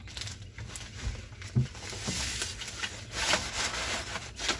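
Nylon carry bag and the folded pop-up goal's fabric-covered frame and netting rustling and scraping irregularly as the goal is packed into the bag.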